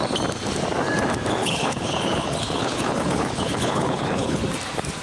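Basketball game in play: the ball bouncing on the court, players' running footsteps and occasional brief shoe squeaks, with many short knocks over a steady background din.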